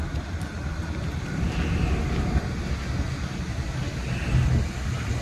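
Engine of a vintage hot rod sedan running as it drives slowly up and approaches, a low uneven rumble.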